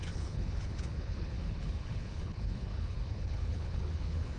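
Steady, loud cockpit noise of a Boeing 737-800 in flight: a low rumble of engines and airflow, with a couple of faint clicks in the first second.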